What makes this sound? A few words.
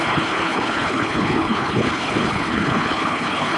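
combine harvester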